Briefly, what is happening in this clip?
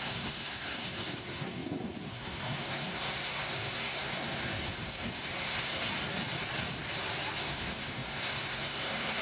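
Boeing 757 jet engines running at taxi power as the airliner turns close by.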